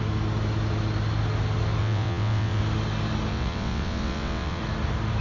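A steady low machine hum, a constant deep drone over a wash of noise, from a motor running without change.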